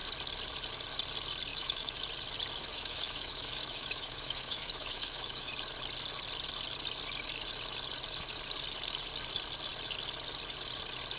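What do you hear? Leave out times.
Steady trickle of running water, an even hiss with no breaks.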